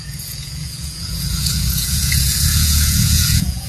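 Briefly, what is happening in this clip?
Outdoor ambience: a low rumble under a steady high insect buzz.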